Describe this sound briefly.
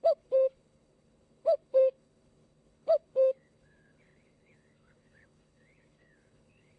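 Cuckoo calling a two-note "cu-coo" about fifteen times at steady intervals.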